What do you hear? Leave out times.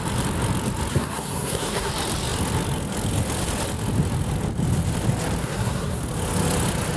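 Road traffic heard from a cross bike on a city street: motor vehicles passing with engine and tyre noise.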